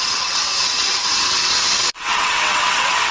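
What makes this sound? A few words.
sawmill machinery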